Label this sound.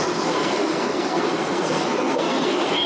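bird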